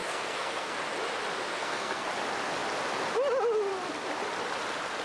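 Steady rush of a fast-flowing creek close by. About three and a half seconds in there is a short wavering vocal sound from a person.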